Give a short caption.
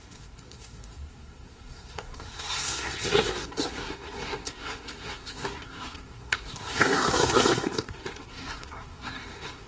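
Close-up eating sounds of someone biting into and chewing a purple cabbage-shaped piece. About five loud bursts of crunching are spread through, with quieter wet chewing between them.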